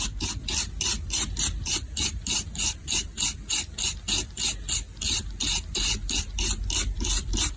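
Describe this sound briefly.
Toothbrush bristles scrubbing caked dust off a laptop's cooling fan blades and housing.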